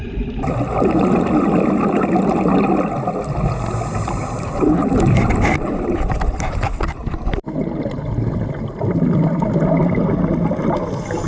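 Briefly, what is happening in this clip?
Underwater camera sound of a scuba diver breathing.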